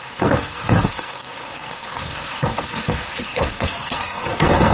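Ground pork and vegetable filling sizzling steadily in a stainless steel pan while being stirred, the spatula scraping and knocking against the pan a few times and in a quick flurry near the end.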